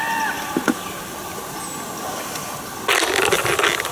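Handling of a fabric rod case in a boat: a loud rustling rasp lasting most of a second, about three seconds in. A brief high chirp comes near the start and a single small click just under a second in, over a quiet background.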